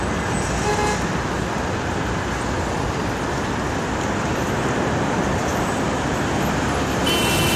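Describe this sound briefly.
Busy city street traffic: a dense, steady wash of engine and tyre noise.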